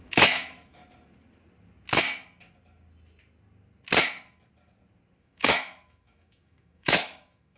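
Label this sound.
air rifle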